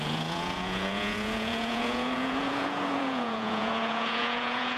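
Jaguar saloon's engine accelerating hard: its pitch climbs steadily for about three seconds, drops at a gear change, then holds steady at speed.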